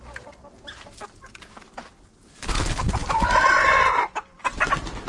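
Hens clucking around the coop, with one hen's drawn-out call over a burst of rough noise about two and a half seconds in.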